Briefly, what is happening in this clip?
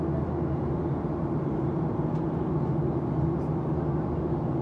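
Steady cabin noise of a Boeing 737-800 airliner after takeoff: the even drone of its CFM56-7B turbofan engines and airflow over the fuselage, with a low steady hum underneath, heard from a window seat.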